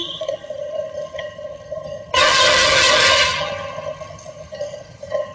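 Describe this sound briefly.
A cow's neck bell clanking over and over as the animal moves. Four loud bursts of passing road traffic cut across it.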